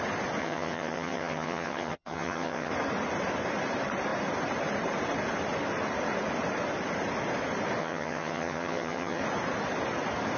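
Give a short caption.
Flowing water rushing steadily, an even, unbroken hiss of moving water.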